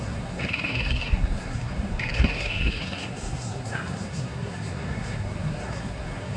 loading... - Bird crows and frogs at the Jerusalem Botanical Gardens
מחוז ירושלים, ישראל, 30 April